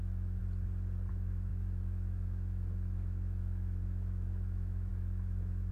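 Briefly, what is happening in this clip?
Steady low electrical mains hum, with a few faint, soft clicks scattered through it.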